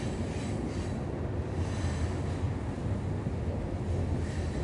Sound effects > Vehicles
Train passing Over Bridge 1
Train passes overhead. Recorded from under a concrete bridge.
bridge, locomotive, rail, railroad, railway, train